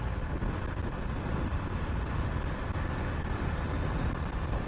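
Suzuki GR150 motorcycle engine running steadily while riding at road speed, mixed with wind noise on the microphone.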